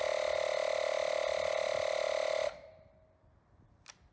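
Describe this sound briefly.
Makita MP180DZ cordless tyre inflator running, its compressor making a steady buzzing whine with a fast even pulse while it pumps air into a tyre.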